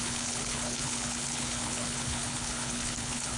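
Sliced onions, green chilies and spice paste frying in oil in a pan: a steady crackling sizzle, with a steady low hum underneath.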